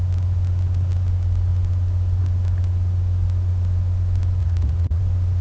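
Steady low electrical hum with an even hiss, the background noise of the recording. It cuts out for an instant about four and a half seconds in.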